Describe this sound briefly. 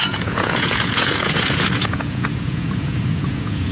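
Glass clinking.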